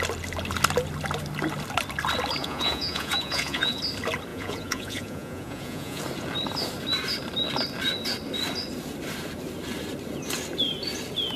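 A small songbird chirping in several quick runs of short high notes, over light splashing and dripping of water as a hooked crucian carp is played at the surface and lifted out.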